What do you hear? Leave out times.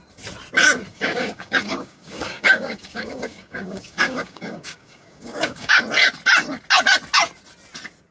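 Puppies play-fighting, growling and barking in short, rapid bursts.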